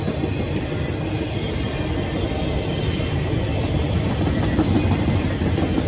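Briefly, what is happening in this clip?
Intermodal freight cars rolling past close by: a steady rumble and clatter of steel wheels on rail.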